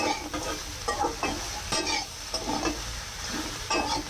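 Metal spatula scraping and knocking against a metal kadai as crab pieces, potatoes and vegetable stalks are stir-fried in oil and spice paste, with a steady sizzle underneath. Four sharp scrapes come at uneven intervals, about a second apart.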